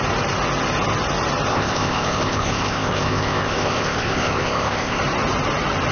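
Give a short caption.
Diesel engine of a portable sand dredger running steadily while driving the sand pump: a constant low hum under a loud, even rushing noise.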